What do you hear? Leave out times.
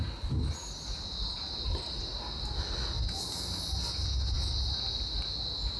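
Insects droning steadily in one unbroken high-pitched note.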